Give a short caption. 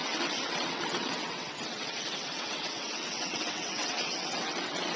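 Go-kart engines running on the track, a steady dense drone that stays at the same level throughout.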